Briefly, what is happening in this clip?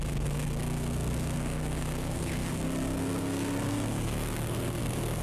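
Ultima GTR's V8 engine at full load, recorded on board: the pitch climbs through the revs and drops at each gear change, over and over.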